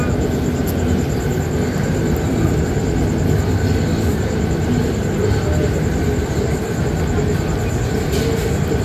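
Steady low rumble of a large MSC cruise ship's engines as the ship pulls out to sea, with a faint hum over it.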